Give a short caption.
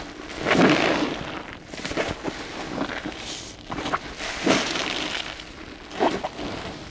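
Sponge soaked with laundry detergent being squeezed and kneaded in a basin of soapy water: wet squelching, sloshing and the crackle of foam.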